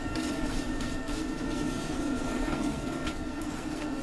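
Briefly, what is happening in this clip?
Steel wire brush scrubbing scale off a red-hot iron bar on the anvil: light, irregular scratching strokes over a steady low hum.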